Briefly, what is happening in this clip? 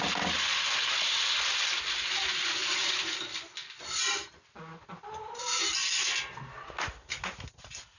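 Warm water poured from a metal can into a plastic poultry waterer.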